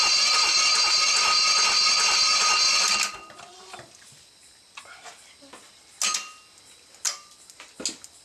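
Restored Bobcat M611 engine, air-cooled, running steadily with an even firing beat, then shutting off abruptly about three seconds in. A few sharp metallic clicks and knocks follow as hands work on the stopped engine.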